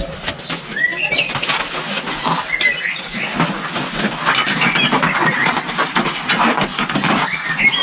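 A rubber inner tube and tyre being handled and worked onto a bicycle wheel rim, with rubbing, rustling and sharp clicks that come thickest in the second half. Birds chirp briefly now and then over it.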